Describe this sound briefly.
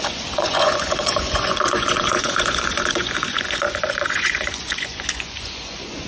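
Hot ginger tea poured through a fine wire-mesh strainer, splashing and trickling into the cup below.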